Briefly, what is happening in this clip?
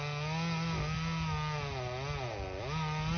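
Gas chainsaw cutting up pecan limbs, its engine pitch rising and dipping again and again as the chain bites into the wood and frees up.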